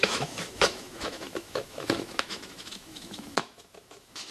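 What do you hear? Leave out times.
Straight scissors cutting gasket paper.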